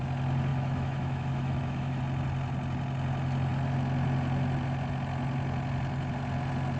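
Vermeer V120 trencher tractor's engine running steadily with a constant low hum.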